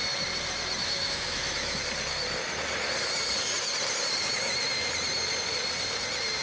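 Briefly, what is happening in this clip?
Electric drive motor and gearing of a Mould King 13152 building-block RC racing truck.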